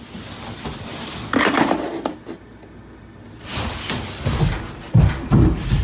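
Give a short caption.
Rustling and handling noises from bedding and a plastic bedside alarm clock being touched.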